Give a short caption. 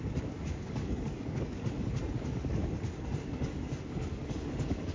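Diesel-hauled ordinary passenger train running along the track, heard from aboard: a steady loud rolling noise with the clickety-clack of wheels over rail joints.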